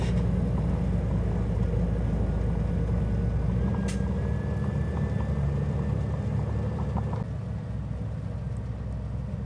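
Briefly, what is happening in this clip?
Tractor diesel engines running steadily with a Grimme GZ 1700 potato harvester at work, its conveyors and elevator rattling with a thin steady whine as potatoes are lifted and dropped into the dumper.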